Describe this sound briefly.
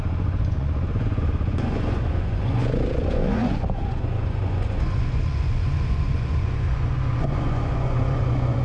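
Dual-sport motorcycle engine running under way with wind rush, heard from on the bike. The sound shifts abruptly a few times where clips are cut together.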